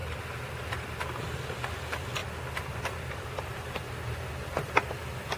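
HO scale model train running along the track: a steady low hum with irregular clicks from the wheels on the rails, a few a second, one of them louder about four and a half seconds in.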